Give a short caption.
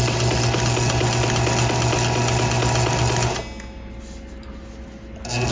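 Sewing machine stitching a straight-stitch hem through knit fabric backed with stabilizer tape, its motor humming under an even, rapid needle rhythm.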